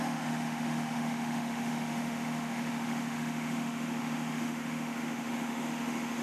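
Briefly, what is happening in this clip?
The six-cylinder Volvo diesel engine of a 135 kVA three-phase generator set starting from its control panel.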